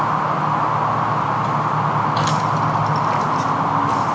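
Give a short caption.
Steady, even background noise with no distinct source.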